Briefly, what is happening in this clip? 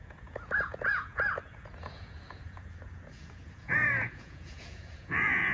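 Crow caws.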